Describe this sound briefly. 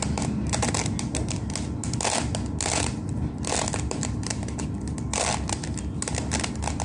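Plastic 3x3 Rubik's cube being turned by hand, its layers twisting one after another in an irregular run of short clicks and scrapes as a solving algorithm is worked through.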